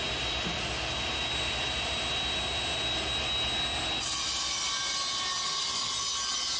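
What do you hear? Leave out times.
Vertical panel saw running with a steady whine.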